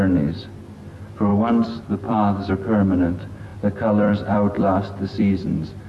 radio aporee - a pencil line
fragment, im müll gefunden: given detachment and a careful angle, all destinations are predictable (...) and even though on any printed landscape, directions never tell you where to go, maps are an evening comfort to the traveller, a pencil line could quickly take him home 06.12.2006 21:22:26